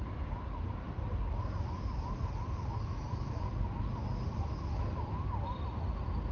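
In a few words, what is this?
siren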